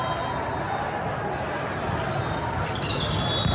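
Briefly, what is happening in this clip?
Indoor volleyball rally.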